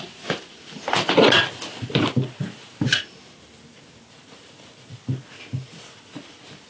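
Steam iron pressed and slid over knit fabric on a pressing ham, with short rustling and scuffing noises and a sharp click a little over two and a half seconds in. Softer knocks follow about two-thirds of the way in as the iron is stood on its heel on the ironing board.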